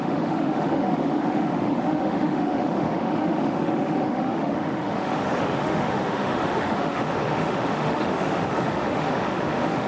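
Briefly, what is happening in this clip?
Steady cabin noise of a Boeing 767-300 in flight: the drone of the engines and rushing air.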